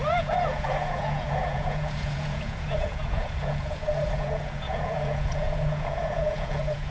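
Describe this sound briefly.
Wind buffeting an outdoor microphone over a steady low drone, with faint distant voices.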